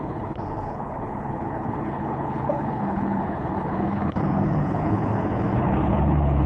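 Fire engine's diesel engine running with a steady rumble, growing gradually louder as the truck moves off.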